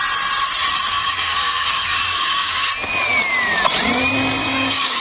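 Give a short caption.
Homemade cordless circular saw with a wooden blade guard running and cutting through plywood: a steady high motor whine with blade noise.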